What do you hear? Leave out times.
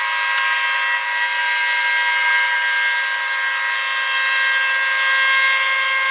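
A steady, high buzzing drone made of several evenly spaced tones.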